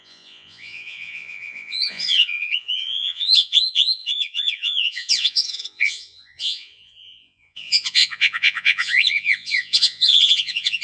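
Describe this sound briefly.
Oriental magpie-robin (kacer) singing in a series of loud phrases of clear whistles and fast chattering runs, with short pauses between phrases.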